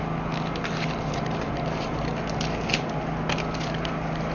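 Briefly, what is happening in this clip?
Brown paper pattern pieces rustling and crinkling as they are handled and lifted, with scattered faint clicks.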